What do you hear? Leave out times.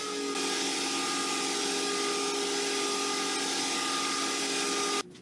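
Belt grinder running while a steel plate is ground on the belt.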